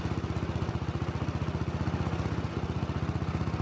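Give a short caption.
1970 Sears SS14 garden tractor engine running steadily.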